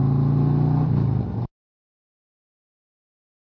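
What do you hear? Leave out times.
Harley-Davidson Road Glide's V-twin engine running steadily while riding, heard from the bike.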